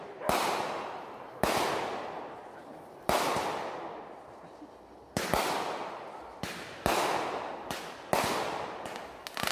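Aerial fireworks going off: about ten sharp bangs, roughly one a second, each trailing off in a long fading echo, with a quick run of bangs near the end.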